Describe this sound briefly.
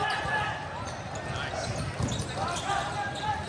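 Volleyball play in a large, echoing hall: players shouting and calling over a din of many voices, with the ball being struck now and then.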